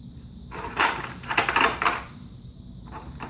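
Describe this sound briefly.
Plastic toy pieces and packaging being handled.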